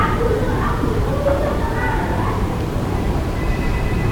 Palaiologou, Corfu, Greece - Agiou Charalabou Square - Πλατεία Αγίου Χαραλάμπου
People talking. The sound of a ringing phone in the background.
Kerkira, Greece, 16 April